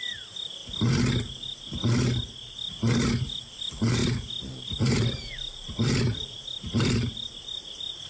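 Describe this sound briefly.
Male lion roaring.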